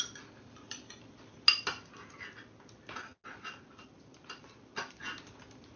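Spoons clinking and scraping against small ceramic rice bowls while eating: faint, irregular light clicks, the loudest about one and a half seconds in.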